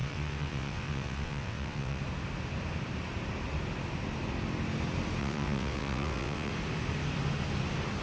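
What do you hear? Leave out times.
Steady low background rumble of road traffic.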